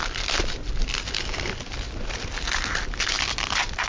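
Packaging around a contact juggling ball crinkling and tearing as it is unwrapped by hand, in scattered crackles: one sharp one about half a second in, then a busy run of them near the end.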